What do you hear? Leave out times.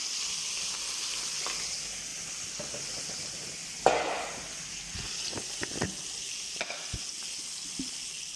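Pieces of meat sizzling as they brown in hot oil in a frying pan, a steady hiss that eases off slightly over time. A few knocks sound.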